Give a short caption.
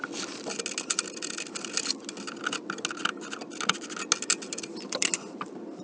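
Scattered small clicks, scrapes and rustles of hands working a wire-stripping tool on old electrical cable and fitting the wires into a metal junction box.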